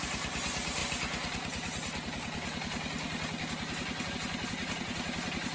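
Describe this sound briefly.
Assembled band sawmill running steadily while its blade rips lengthwise through a large timber beam. A constant mechanical drone from the saw's drive is mixed with the hiss of the cut.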